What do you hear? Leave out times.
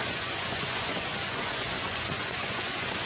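Steady rain: an even hiss without breaks or changes.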